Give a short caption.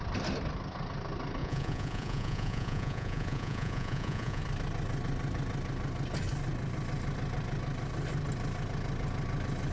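Utility tractor engine idling steadily.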